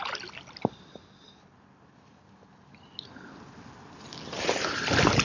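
Water splashing and dripping from a hooked common carp being played in on a pole: quiet in the middle, then the splashing builds up over the last two seconds.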